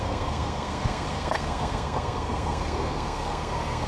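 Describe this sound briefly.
Cable car waiting at a wet street intersection: a steady low hum and rumble, typical of the haul cable running in the slot under the street, with a few sharp clicks and knocks from the car.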